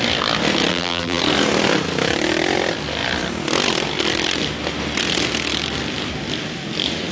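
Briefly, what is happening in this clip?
Off-road dirt bike engines racing on a trail, revving up and down repeatedly as bikes pass.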